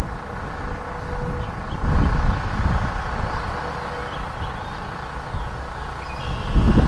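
Wind buffeting the microphone in uneven gusts, strongest about one and a half seconds in and near the end, over a faint steady hum.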